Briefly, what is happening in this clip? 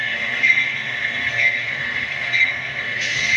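Sound decoder of an HO-scale F7 diesel locomotive model, played through its small onboard speaker.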